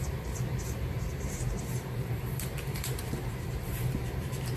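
Pencil scratching on drawing paper in short, light strokes, with a couple of sharper clicks near the middle, over a steady low hum.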